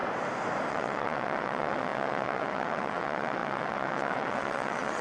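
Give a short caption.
Steady rushing of a large waterfall, water plunging in white cascades down a rock face, an even unbroken noise.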